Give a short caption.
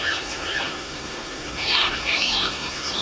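Northern lapwings calling during their display flights: overlapping slurred whistles that sweep up and down.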